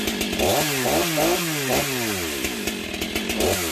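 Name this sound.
chainsaw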